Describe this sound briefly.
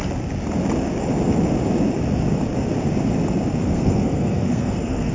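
Wind buffeting the camera microphone over the steady rumble of mountain-bike tyres rolling on a dirt trail, with a couple of brief clicks or rattles.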